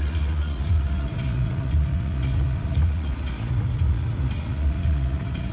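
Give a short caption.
Land Rover diesel engine running at low speed on a rough track, heard from inside the cab; the engine note steps up and down a few times as the throttle changes.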